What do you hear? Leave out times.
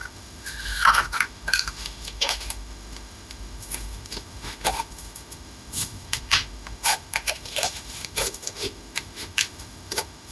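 Scattered small clicks and taps of hand-handling.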